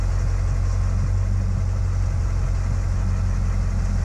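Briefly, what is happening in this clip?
A 2002 LB7 Duramax 6.6-litre V8 turbodiesel idles steadily, driving a PSC high-output power steering pump.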